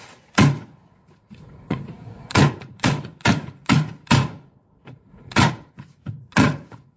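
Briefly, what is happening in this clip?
Repeated hammer knocks on wooden stair treads while black stair nosing strips are fastened down. The sharp knocks often come in quick runs of two to four.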